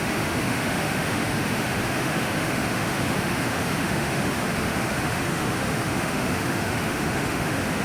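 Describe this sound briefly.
Wide, low river waterfall with white water spilling over a broad rock ledge, rushing steadily and evenly.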